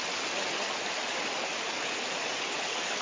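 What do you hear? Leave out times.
Steady rush of shallow stream water running over stones, churned by a crowd of eels.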